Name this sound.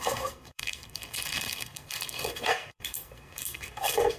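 packaging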